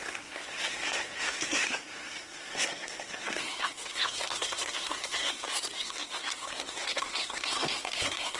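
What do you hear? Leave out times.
A whelping dog licking her newborn puppy on newspaper: wet licking, paper rustling and small clicks.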